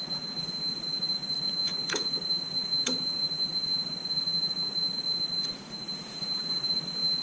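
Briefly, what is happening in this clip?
Continuity tester clipped across an outboard's breaker points sounding a steady high-pitched beep, the sign that the points are touching and closing the circuit to ground.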